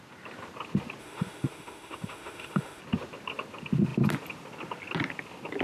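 Irregular small clicks and taps, with a louder clatter of knocks about four seconds in.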